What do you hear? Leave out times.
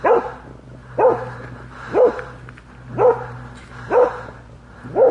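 A dog barking.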